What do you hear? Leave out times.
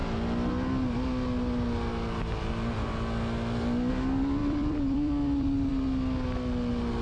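BMW motorcycle's engine pulling through the gears in city traffic. Its pitch rises and drops back at each shift.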